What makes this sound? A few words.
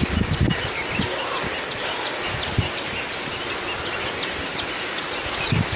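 train horn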